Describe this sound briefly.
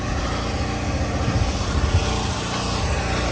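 Cat 304 mini excavator's diesel engine idling steadily.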